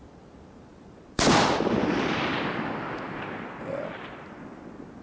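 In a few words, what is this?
rifle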